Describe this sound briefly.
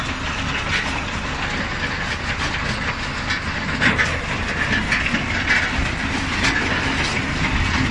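Tractor-drawn potato harvester working: its conveyor chains and the potatoes on them rattling steadily with many small knocks, over the tractor's engine running.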